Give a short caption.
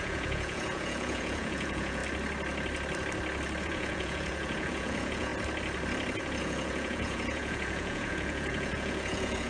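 Compact farm tractor's engine running steadily, heard from on the machine.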